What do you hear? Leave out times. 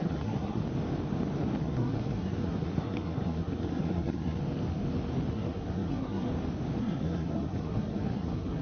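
Steady low rumble of a jet airliner's engines and rushing air heard inside the cabin on final approach with the flaps extended, with a faint steady hum running through it.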